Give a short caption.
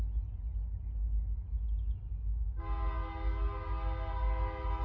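Diesel locomotive air horn, ex-Norfolk Southern SD60M, not yet in sight.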